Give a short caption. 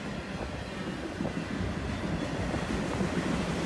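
A freight train of multi-level autorack cars rolling past at close range: a steady rumble of steel wheels on rail, broken by irregular clicks and clanks as the wheels cross joints and the cars jostle.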